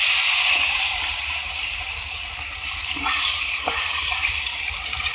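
Raw chicken pieces sizzling in hot oil with black pepper in an aluminium pot: a loud burst of sizzling as the meat goes in, settling after about a second to steady frying. A wooden spoon knocks lightly against the pot twice, about three and three and a half seconds in.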